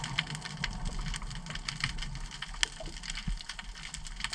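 Underwater crackle of snapping shrimp: a dense, irregular patter of sharp clicks over a faint low hum.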